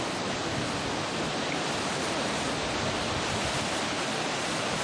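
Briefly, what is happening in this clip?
Steady rushing noise of lake waves breaking on a rocky shore, with wind.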